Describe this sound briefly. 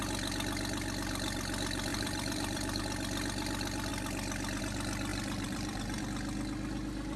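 Newly installed inboard engine of a 1956 Chris-Craft Capri runabout idling steadily on a test run, with cooling water splashing out of the transom exhaust outlet.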